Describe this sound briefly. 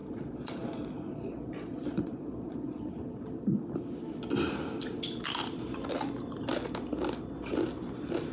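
Close-miked chewing of crunchy hard-shell tacos: irregular crisp crunches and bites with wet mouth sounds, some crunches sharp and loud.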